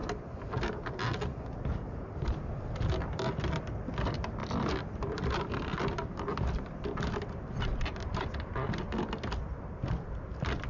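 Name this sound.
footsteps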